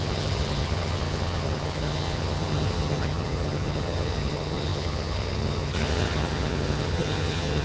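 A steady low rumble under an even rushing noise, with a faint thin high tone; the sound shifts slightly about six seconds in.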